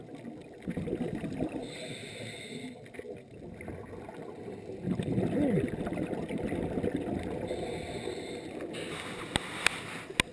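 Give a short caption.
Scuba diver breathing through a regulator underwater.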